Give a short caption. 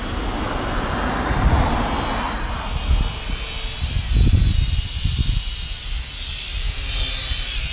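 Small radio-controlled quadcopter's electric motors and propellers buzzing in flight, with a faint high whine that wavers in pitch as it manoeuvres. Underneath is a steady low rumble of wind on the microphone.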